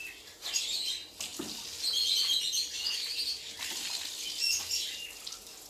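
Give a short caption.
Water running and splashing as palm fronds are rinsed, with small cage birds chirping constantly throughout.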